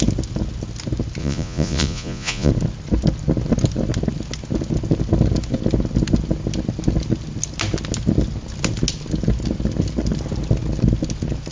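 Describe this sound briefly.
Wood fire burning in a fireplace, crackling with irregular sharp pops and snaps over a low, steady rumble of the flames.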